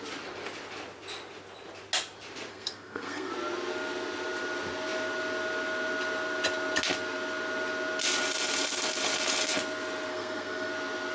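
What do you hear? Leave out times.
Stick (MMA) arc welding on thin steel sheet: the arc crackles and sizzles in two short tack welds.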